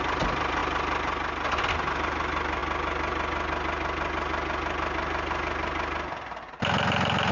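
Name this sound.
motor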